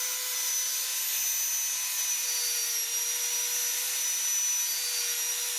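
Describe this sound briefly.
Electric rotary carving tool with a pointed burr.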